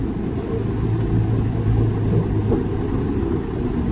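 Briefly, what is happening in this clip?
Mitsubishi Fuso self-loader truck's diesel engine running steadily at low revs, a deep rumble.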